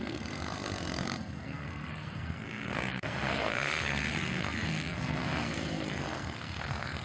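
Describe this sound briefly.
Several motocross bike engines revving on a dirt track, the pitch climbing and falling back again and again as the bikes accelerate and back off through the jumps and turns.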